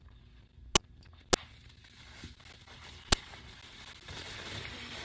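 Paper towel being handled and crumpled, a soft rustle that grows louder toward the end, after three sharp clicks.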